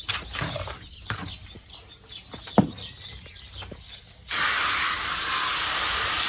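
Small birds chirping over scrapes of a hand tool working grout in a plastic bucket, with one sharp knock about two and a half seconds in. Near the end comes a burst of steady hiss lasting about two seconds, which stops abruptly, and then a steady hum.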